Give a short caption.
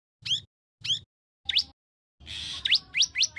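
Common tailorbird calling.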